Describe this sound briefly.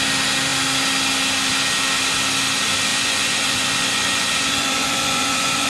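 A cordless stick vacuum cleaner runs steadily, a constant motor hum and whine with suction hiss, as its head is pushed over a wooden floor and rug.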